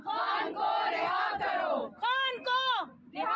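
A group of women shouting protest slogans together in loud, high-pitched chanted phrases, with a brief pause just before the end.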